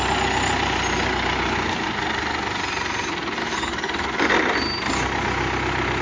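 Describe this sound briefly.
Forklift engine running, its speed rising and falling as it drives and lifts, with a few metal knocks from the steel bio-toilet tank it is handling.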